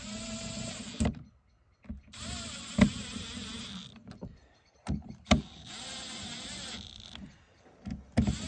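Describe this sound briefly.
Red Milwaukee cordless drill-driver driving the lock mechanism's screws into a caravan door.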